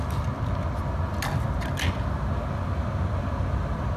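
A steady low background rumble with a few short, light clicks and taps from makeup tools being handled, the clearest about a second and a half and two seconds in.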